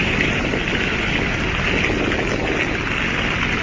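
Steady wash of rain and traffic on wet streets: an even hiss with a low rumble underneath.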